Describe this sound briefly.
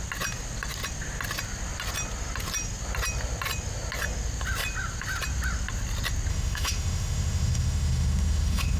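Cold Steel Bushman knife cutting a point onto a wooden stick.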